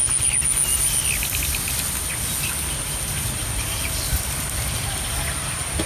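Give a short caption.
Rural field ambience.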